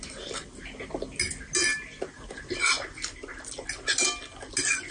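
Fork clinking and scraping against a plate of noodles in a handful of irregular taps, a few with a brief ring. The loudest tap comes a little under two seconds in.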